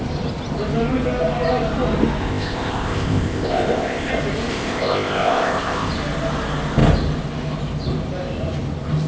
Cloudy summer day in Buftea, inside Mediapro film studios.
Buftea, Romania, 18 July, ~18:00